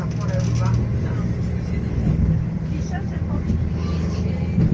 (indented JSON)
{
  "title": "Szklarska Poręba, Poland - (895) Train ride",
  "date": "2022-02-17 12:30:00",
  "description": "Binaural recording of a train ride from Szklarska Poręba Górna -> Szklarska Poręba Jakuszyce.\nRecorded with DPA 4560 on Sound Devices MixPre-6 II.",
  "latitude": "50.84",
  "longitude": "15.51",
  "altitude": "719",
  "timezone": "Europe/Warsaw"
}